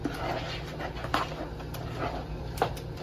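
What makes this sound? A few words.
mixing bowl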